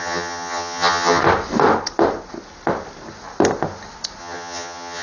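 Short metallic clicks and scrapes from hands and a tool working at a screw on an all-steel Neumann Rogers & Spencer blank-firing revolver. There are about half a dozen sharp ticks, irregularly spaced through the middle of the stretch.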